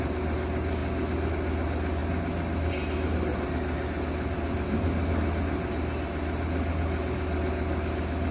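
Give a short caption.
Engine idling steadily, a low hum heard from inside a car's cabin.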